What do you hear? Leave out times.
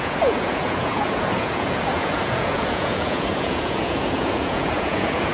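Creek rushing over rocks in shallow rapids: a steady, even rush of water.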